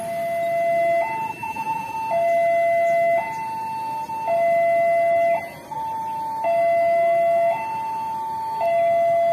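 Railway level-crossing warning alarm sounding a steady two-tone hi-lo signal, each tone held about a second, the higher tone louder. It is the warning that a train is approaching and the crossing is closed.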